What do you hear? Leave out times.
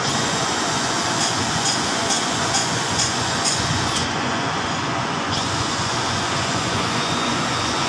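Steady loud noise of running machinery.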